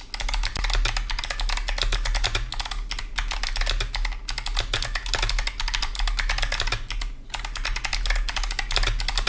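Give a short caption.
Kailh Box Jade clicky switches on a brass plate in a wooden case with MT3 keycaps, with a sharp click that does not rattle.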